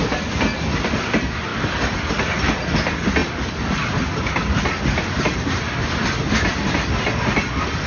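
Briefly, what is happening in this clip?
Open-top hopper cars of a gravel train rolling steadily past at close range, their steel wheels clattering over the rail joints in a continuous loud rumble.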